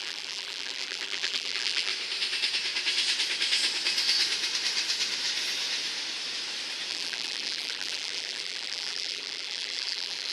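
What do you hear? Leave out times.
Double-stack container train's loaded well cars rolling past: a steady rushing hiss of steel wheels on the rails with some clickety-clack, swelling and easing a little as the cars go by.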